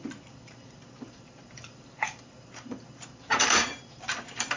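Light clicks and taps of metal tongs against a tabletop griddle plate, with one louder clattering scrape about three and a half seconds in.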